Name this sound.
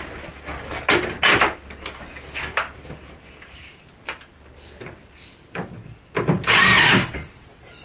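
drill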